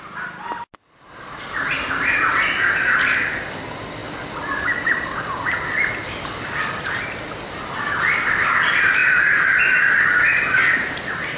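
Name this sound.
bird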